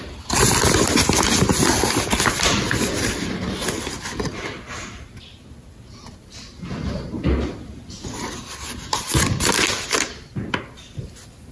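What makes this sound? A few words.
paper bag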